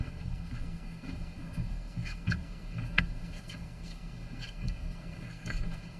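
Fishing boat's engine running steadily with a low hum, with scattered clicks and knocks on board, the sharpest about two and a half seconds in.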